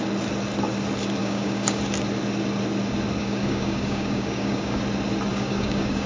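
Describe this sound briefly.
Steady low hum under a faint hiss, with a few faint ticks.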